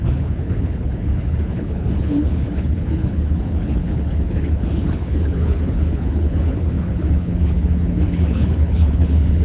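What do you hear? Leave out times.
Slow-rolling freight cars on a CSX switching move, with the steady low hum of the diesel locomotive growing louder as it approaches.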